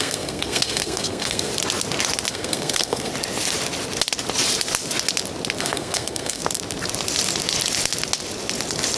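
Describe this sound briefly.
Wood campfire crackling, a steady stream of sharp, irregular snaps over a soft hiss.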